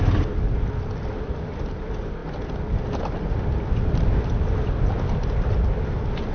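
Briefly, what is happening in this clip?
Wind rushing over a handlebar-mounted camera and road rumble from a bicycle being ridden along a village road.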